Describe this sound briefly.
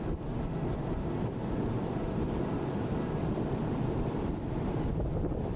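Tokyu 300 series tram standing at a platform, its on-board equipment running with a steady low hum and rumble.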